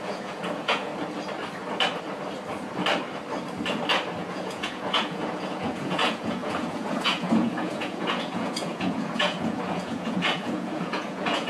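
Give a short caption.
Hotpoint Smart 9kg washing machine drum turning a wet load of laundry in the wash.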